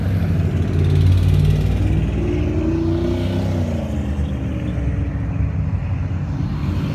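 Classic cars driving past with a steady low engine and exhaust rumble. About halfway through, one engine's note swells up and back down as it goes by.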